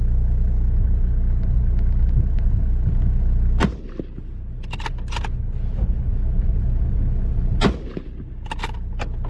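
Two rifle shots about four seconds apart, fired from the spotlighting vehicle, each followed by a few quick clicks. Under them runs the 4x4's steady engine idle.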